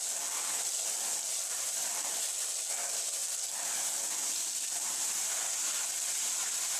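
Garden hose spraying a jet of water onto a goose and wet concrete, a steady hiss, with a brief pitched call right at the end.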